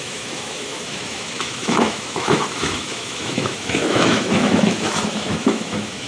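Cardboard egg trays being handled and set into a plastic basin: light rustling and scraping, with a few soft knocks.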